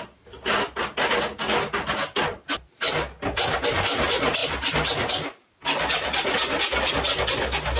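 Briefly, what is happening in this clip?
A compass cutter scoring a circle into a clear plastic sheet.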